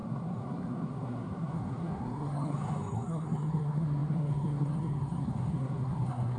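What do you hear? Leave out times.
Fire engines in a slow procession, their engines rumbling steadily.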